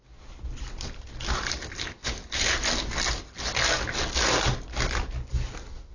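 A foil trading-card pack wrapper being torn open and crinkled by hand. It comes as a run of crackly rips and rustles after about a second of quiet, with the loudest rip a little past the middle.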